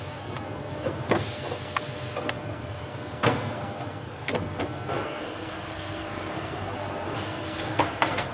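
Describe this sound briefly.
Assembly-line machinery.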